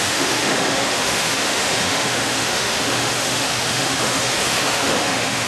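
Steady factory-floor din: even, hissing air-and-machinery noise with a faint low hum underneath. It fades out near the end.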